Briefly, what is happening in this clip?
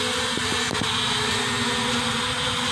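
Honeybees buzzing at the hive: a steady hum that holds its pitch throughout, with a few brief sharp clicks scattered through it.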